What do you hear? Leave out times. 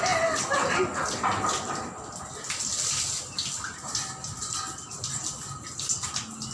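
Water from a garden hose spraying and splashing against a metal window grille and glass, a steady wash of water with many small spatters and knocks.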